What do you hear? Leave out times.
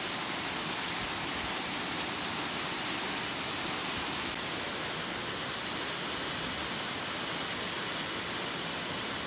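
Himalayan mountain stream rushing: a steady, unbroken hiss of fast-flowing water.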